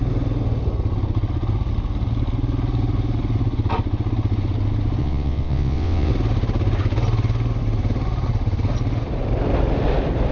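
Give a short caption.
Motorcycle engine running steadily as the bike rides a rough, rocky dirt track, heard from a camera mounted on the bike.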